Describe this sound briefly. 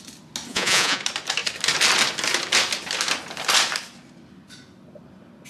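A large folded paper instruction leaflet being unfolded and shaken open.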